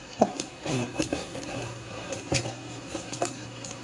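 Kitchen shears cutting the packing tape along the seam of a cardboard box: irregular snips, scrapes and knocks of the blade against the cardboard, the sharpest about half a second in and again about two and a half seconds in.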